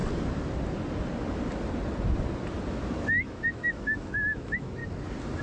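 Steady rushing noise of the river, easing a little about halfway through. Then about ten short, clear whistled notes, each a single pitch, are the loudest sounds.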